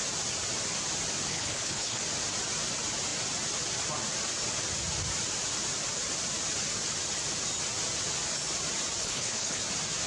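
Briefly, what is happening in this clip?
Steady, even hiss of outdoor background noise.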